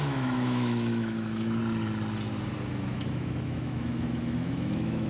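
McLaren Senna GTR's twin-turbocharged 4.0-litre V8 rising from idle in a quick rev as the car pulls away, then running at low, steady revs as it drives slowly off, with a slight rise in pitch about four and a half seconds in.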